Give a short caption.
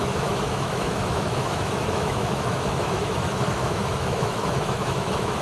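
Waterfall rushing steadily over rocks.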